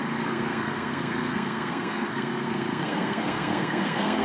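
Snapper riding mower's small engine running steadily, mixed with road traffic noise; a large truck passes near the end, its sound building up.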